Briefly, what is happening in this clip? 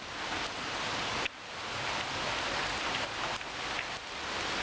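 Steady rain falling on tree leaves, an even hiss that drops out briefly and swells back several times.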